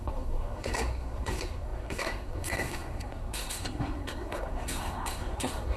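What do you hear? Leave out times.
A metal fork clinking and scraping against a stainless steel serving tray of rice vermicelli.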